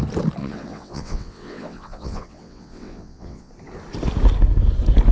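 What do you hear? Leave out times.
Wind buffeting the microphone in two long spells, with scattered knocks and splashes in between as a hooked blue shark is handled at the side of a kayak to get the hook out.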